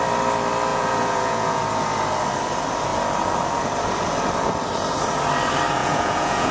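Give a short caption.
1967 Ski-Doo Olympique's single-cylinder two-stroke engine running under way on the trail.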